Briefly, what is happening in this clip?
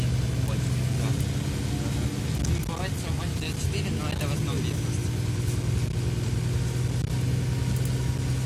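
Mercedes-Benz O530 Citaro city bus heard from inside while driving: a continuous low rumble of engine and road.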